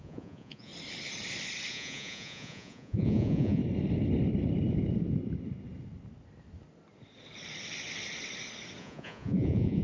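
Slow, deep breathing close to the microphone, two breath cycles. A hissing inhale comes about a second in, then a long, louder exhale from about three seconds in. Another inhale follows, and the next exhale starts near the end.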